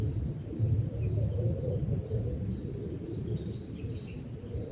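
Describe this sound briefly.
Rapid series of short, high cheeps from white-eye nestlings begging at the nest.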